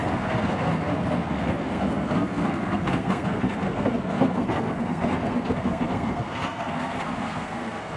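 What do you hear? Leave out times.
TU2 narrow-gauge diesel locomotive's V12 diesel engine running and building up as the locomotive pulls away on its own from its coaches during shunting.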